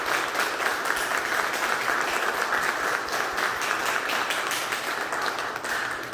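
Audience applauding, a steady patter of clapping that dies away near the end.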